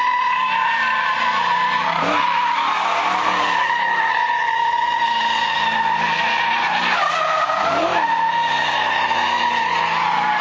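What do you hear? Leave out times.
Car doing a burnout, its tyres squealing in a long, steady, high-pitched note without a break. The engine revs dip and climb again and again underneath.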